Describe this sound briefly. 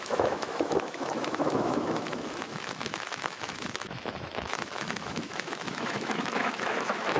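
Thunderstorm with rain falling and thunder rumbling.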